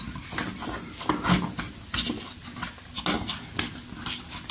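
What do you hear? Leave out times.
Irregular small clicks and handling rustle as thermostat wires are pushed into the push-in terminal connectors of a Nest Learning Thermostat base, the terminal buttons pressing down as each wire goes in.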